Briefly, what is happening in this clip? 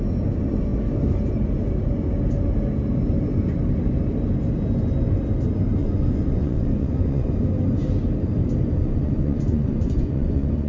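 Steady rumble of a train running along the track, heard inside the driver's cab, with a faint high whine that slowly falls in pitch.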